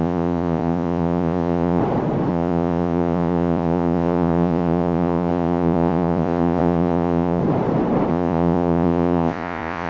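Steady rushing of a river flowing over stones, with no tones in it. About nine and a half seconds in it drops abruptly to a quieter, hissier rush.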